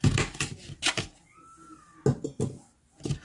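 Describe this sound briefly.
Kitchen knife cutting red potatoes on a paper plate over a stone countertop: irregular sharp knocks as the blade goes through the potato and strikes the plate, some coming in quick pairs.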